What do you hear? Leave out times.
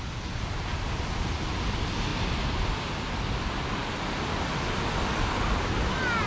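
Surf breaking on the shore, with wind rumbling on the microphone.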